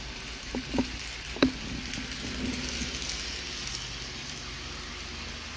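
N scale Shinkansen 0 Series model train running on the layout track: a steady rolling hiss, with a few sharp clicks between about a half and two seconds in.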